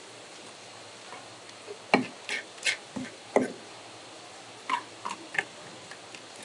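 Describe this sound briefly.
Knife and utensils knocking and clicking on a cutting board at irregular intervals over a steady hiss, as seafood is cut up for sashimi.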